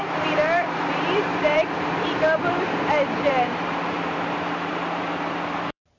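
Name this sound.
pickup engine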